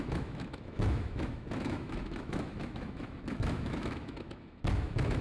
Lishan St., Taipei City - Distance came the sound of fireworks
Distance came the sound of fireworks, Traffic Sound
Please turn up the volume a little. Binaural recordings, Sony PCM D100+ Soundman OKM II
Neihu District, Taipei City, Taiwan, 12 April 2014, ~21:00